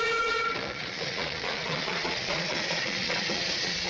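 Darjeeling Himalayan Railway steam locomotive's steam whistle sounding, cutting off under a second in, followed by a steady hiss of steam; the whistle starts again at the very end.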